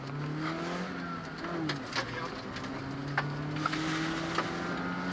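Rally car engine revving up about half a second in and then pulling along steadily, with scattered knocks and rattles from the car and the gravel, heard from inside the cabin. The car is running on after a roll that has cracked its windscreen.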